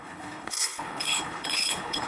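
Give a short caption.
Steel wire dart tip being sharpened by hand on a flat abrasive grinding wheel.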